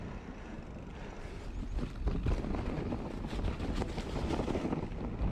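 Wind buffeting the microphone over the rolling noise of mountain bike tyres, with clattering knocks and rattles of the bike from about halfway as it rides onto a rough, stony dirt trail.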